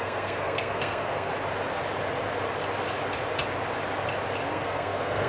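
A fillet knife cutting along an American shad, giving scattered faint crisp clicks and scrapes over a steady background hum.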